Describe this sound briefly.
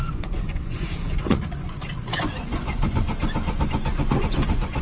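Inside the cabin of a 1989 Suzuki Khyber, its G10 993 cc three-cylinder petrol engine running with road noise as the car drives.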